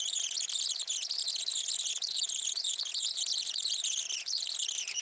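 A TV weather presenter's voice sped up many times over, turned into a high-pitched, rapid, unintelligible chattering. It cuts out for a moment near the end, then resumes.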